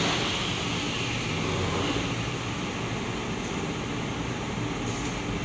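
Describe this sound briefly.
Two-colour UV-curing screen printing machine with three servo motors running, a steady mechanical hum and rumble with a few short clicks scattered through it.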